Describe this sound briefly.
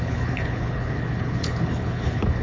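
Light clicks and taps of a drink can and a plastic straw being handled.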